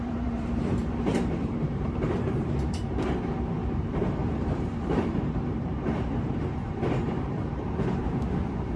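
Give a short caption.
Running noise inside a JR East E233 series electric commuter train at speed, heard beside the door.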